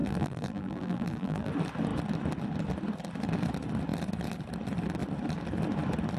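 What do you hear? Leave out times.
Wind buffeting a bike-mounted camera's microphone, mixed with tyre and road noise from a road bike rolling at about 21 mph.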